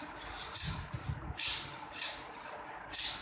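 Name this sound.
metal part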